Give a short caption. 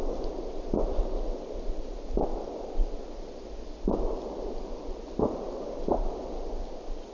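Distant fireworks going off.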